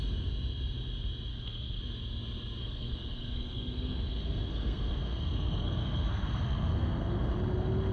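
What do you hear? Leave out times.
Motorcycle engine at high speed, heard through heavy wind rush on an onboard camera.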